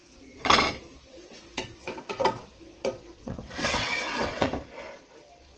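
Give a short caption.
Serving spoon scraping and knocking against a copper-coloured nonstick frying pan as cooked red peppers and onions are scooped and stirred: scattered sharp clinks and knocks.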